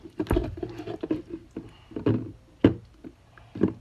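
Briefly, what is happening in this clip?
Watery, sticky slime squeezed by hand down through the neck of a glass conical flask, making irregular clicks and squelching pops.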